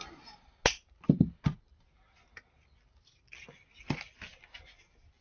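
Handheld craft heat tool blowing steadily, switched off about half a second in. A sharp click and a few knocks follow as it is set down and craft pieces are handled on the table, with lighter taps later.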